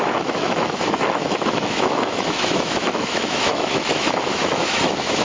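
Steady rushing wind noise on the microphone over the low running of a motor, as from a launch keeping pace alongside a rowing shell.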